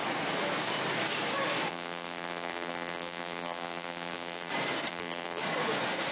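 Supermarket background: indistinct voices of other shoppers over a steady hum, with a few light clicks and rustles as cabbages are handled at a refrigerated produce case.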